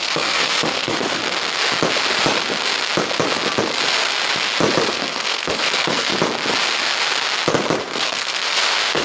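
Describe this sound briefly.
Fireworks going off in a dense, unbroken barrage: many sharp bangs in quick succession over a steady crackle from bursting gold crackling stars.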